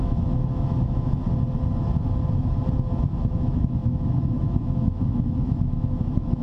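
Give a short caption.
Steady low-pitched noise inside the cockpit of a Cessna Citation Sovereign business jet rolling along the runway and turning off onto a taxiway: its engines' steady hum with faint steady tones over the rumble of the rollout.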